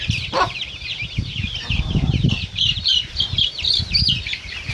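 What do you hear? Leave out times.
A brood of about 27 Gigante Negro chicks peeping without pause: a dense chorus of short, high, falling cheeps. A few brief low sounds come in underneath.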